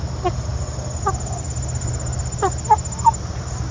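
Hens in a pen giving five short, soft calls that fall in pitch, over a steady high insect trill and a low steady hum.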